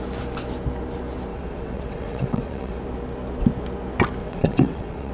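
Thick 75W-140 gear oil pouring from its plastic bottle into a plastic paint pan of clutch friction plates: a faint steady sound with a few short clicks, mostly in the second half.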